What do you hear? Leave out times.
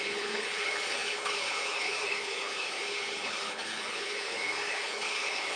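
1999 Kirby G5 upright vacuum cleaner running and being pushed back and forth over carpet: a steady, high motor whine with rushing air, dipping slightly now and then, with a few brief knocks.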